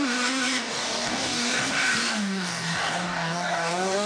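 Rally car engine running hard, its pitch dropping as the car slows into a hairpin and rising again as it powers out. A short high squeal comes about one and a half seconds in.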